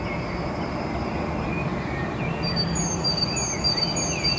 An (inevitably) urban Dawn Chorus, recorded in confinement. While the lockdown had silenced most of the traffic and city rumble, changing to Summer Daylight Saving Time pushed ahead the start of the working day for the few industries that kept going, so it coincided with the high point of the daily dawn chorus.
Castilla y León, España, 7 April 2020